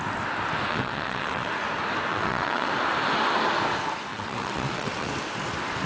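A car passing on the wet road, its tyre hiss swelling to a peak about three and a half seconds in and then falling away quickly, over gusty wind rumble on the microphone.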